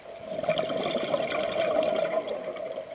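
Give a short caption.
Scuba regulator breathing heard underwater: a short hissing inhale through the regulator.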